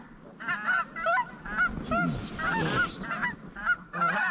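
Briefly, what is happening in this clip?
A flock of lesser Canada geese calling, many short overlapping honks one after another.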